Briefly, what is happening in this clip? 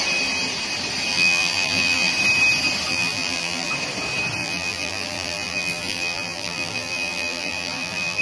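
Air bubble film making machine running: a steady mechanical hiss with a thin, steady high whine above it.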